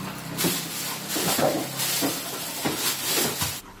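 Rustling and handling noise with a few light knocks as bags and boxes are searched through, cutting off abruptly near the end.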